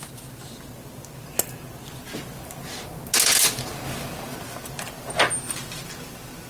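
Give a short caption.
Metal engine parts and hand tools clinking and clanking as they are handled and set down during motorcycle engine assembly: about ten short, sharp metallic clinks scattered irregularly, over a faint steady hum.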